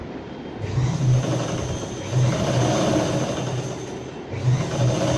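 Sewing machine running to wind thread onto a bobbin held on a screwdriver at the handwheel. The running starts about half a second in, drops off briefly near the end and picks up again.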